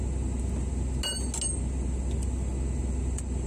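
Metal tools or engine parts clinking together twice about a second in, each clink ringing briefly, with a lighter tick near the end, over a steady low hum.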